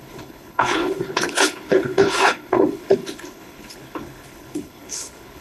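Pieces of alligator leather being handled, shuffled and rubbed against one another and the press board: a flurry of scraping and rustling with a few light knocks, between about a half and three and a half seconds in, then a few faint ticks.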